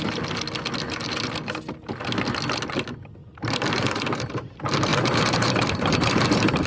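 Anchor windlass hauling in anchor chain, the chain clattering over the windlass as the anchor comes up out of the water. It runs in three stretches with short pauses between.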